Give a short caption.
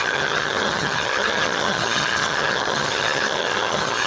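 Passenger train hauled by a ChS7 electric locomotive passing close at speed.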